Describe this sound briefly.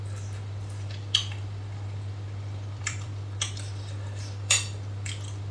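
A metal spoon clinking and scraping on a glass plate while eating, with a few sharp clinks.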